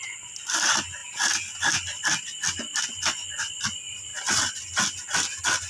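Irregular sharp clicks, about two or three a second, over a steady high-pitched drone of night insects.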